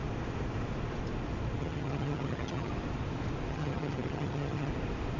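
Steady in-cabin drone of a SsangYong Rexton SUV cruising at about 160 km/h: a deep, constant rumble of engine and tyres with rushing wind noise over it.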